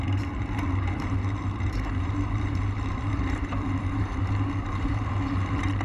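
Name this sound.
wind noise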